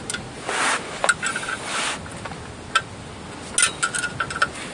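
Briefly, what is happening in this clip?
Irregular metallic clicks and clinks of hand tools on a car's clutch pressure plate and its bolts, some with a brief ringing note, as the plate is bolted to the flywheel.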